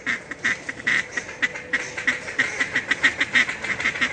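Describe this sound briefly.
Rapid, continuous duck quacking.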